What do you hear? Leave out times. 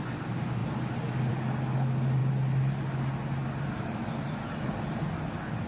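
Steady, loud motor-vehicle noise, like engines running and traffic passing close by, with no distinct events.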